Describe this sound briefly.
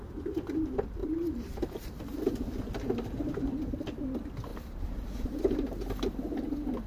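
Pigeons cooing, a low warbling coo repeated over and over.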